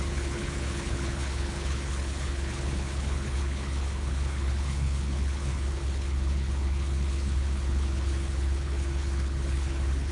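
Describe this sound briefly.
Steady drone of a small motorboat's engine running underway, with water rushing past the hull and wind on the microphone.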